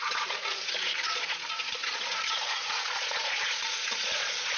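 Crabs being stir-fried in a pot of hot garlic sauce: steady sizzling, with many clicks and scrapes as a spatula turns the crab shells against the pot.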